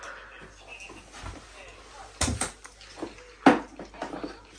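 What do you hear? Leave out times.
Hard plastic parts of a ride-on unicorn toy knocking and rattling as packed pieces are pulled out of its hollow legs. A few separate clacks.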